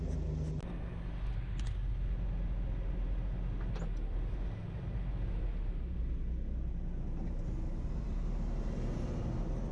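Semi-truck diesel engine running as the tractor-trailer drives off, heard from inside the cab; its note shifts about a second in, and a few short clicks sound over it.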